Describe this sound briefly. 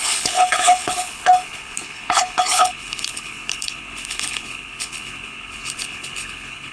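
Utensils clinking against dishes.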